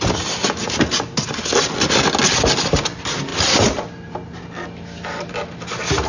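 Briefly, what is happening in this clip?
Styrofoam packing insert and cardboard box rubbing and scraping as juicer parts are lifted out.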